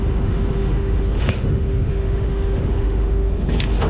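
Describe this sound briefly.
Wind buffeting the microphone.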